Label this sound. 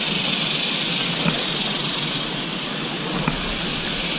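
insects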